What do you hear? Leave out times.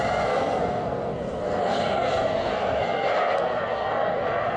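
Small jet turbine of a radio-controlled L-39 Albatros model jet running with a high whine.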